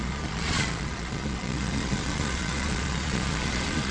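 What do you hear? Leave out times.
Engine and road noise inside a moving vehicle's cab.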